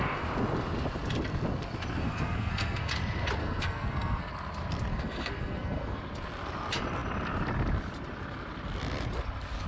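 Steady low vehicle rumble mixed with wind on the microphone, with a few sharp clicks and knocks scattered through it.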